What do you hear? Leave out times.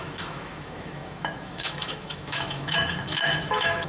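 Pieces clinking into a glass bowl.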